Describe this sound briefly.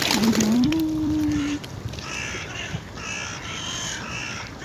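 Birds giving short, harsh calls over and over, in two bouts.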